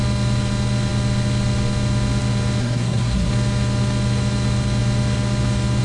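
Steady electrical mains hum with hiss on the recording: a low buzz made of many evenly spaced tones that holds unchanged, with no other sound standing out.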